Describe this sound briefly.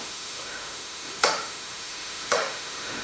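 Chicken and vegetable stir-fry sizzling faintly in a pan while a utensil stirs it, knocking against the pan: about half a dozen sharp knocks.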